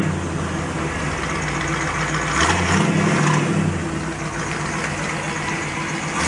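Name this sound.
car engine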